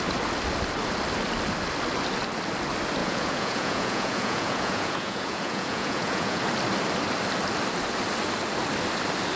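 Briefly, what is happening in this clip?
Spring water rushing over flat rock in a shallow sheet, a steady, even rush of running water.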